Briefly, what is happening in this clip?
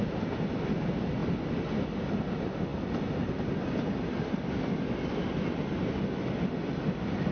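Freight train of hopper wagons passing close at speed: a steady, loud rumble and clatter of wheels on the rails.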